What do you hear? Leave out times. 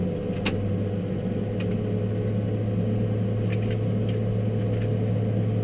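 Saab 340's General Electric CT7 turboprop spooling up during engine start, heard in the cockpit.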